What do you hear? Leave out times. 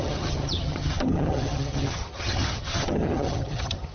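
A large wooden mallet striking a squared timber beam set on a post of a hanok frame.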